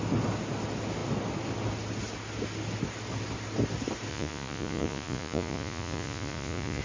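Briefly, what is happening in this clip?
Small motorboat under way: a steady engine hum under rushing wind on the microphone and water splashing off the hull.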